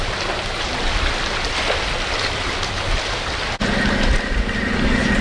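Wind buffeting the microphone over open water. After a short break about four seconds in, a steady engine hum joins in.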